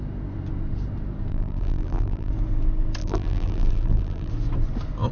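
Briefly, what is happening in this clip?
A car engine idling, heard from inside the cabin while it warms up on a cold morning, a steady low hum.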